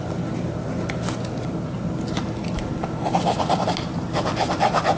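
Pen scratching on a paper notepad: faint strokes of writing, then near the end a quick run of back-and-forth scribbling strokes crossing out a line.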